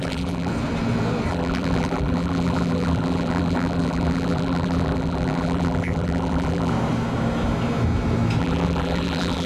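Pen-style rotary tattoo machine running steadily against the skin: a constant low hum that holds at one level.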